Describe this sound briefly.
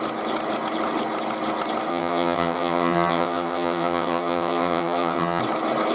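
Homemade milling machine, driven by a washing-machine motor, running steadily with a hum while its rotating cutter is fed slowly into the rim of a thin steel tin can, giving a fast, even ticking.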